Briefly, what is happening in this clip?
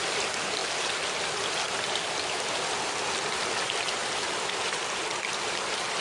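A small mountain stream rushing over rocks close by.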